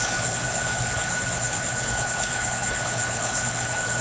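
Steady high-pitched chorus of insects trilling continuously, with a steady lower tone running under it.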